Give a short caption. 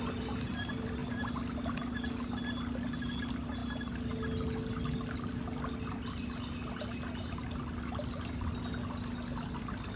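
Shallow river water trickling over stones, under a steady high-pitched drone of insects.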